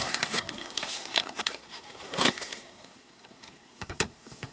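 Handling noise from an astronomy camera and telescope being moved about on a metal bench: irregular clicks and taps, with a few louder knocks.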